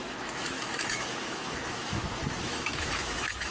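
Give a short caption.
Small electric drive motor and plastic gearing of a 3D-printed PLA RC tractor running as it drives and steers, with several sharp clicks scattered through.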